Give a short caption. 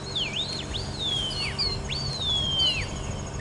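Herding whistle commands from a border collie handler working cattle, a long series of sharp whistles.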